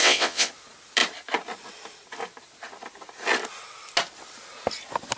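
Scattered clicks and taps of small plastic toy pieces being handled against a plastic dollhouse, with two sharper knocks, one about a second in and one near two-thirds of the way through, and a short rustle between them.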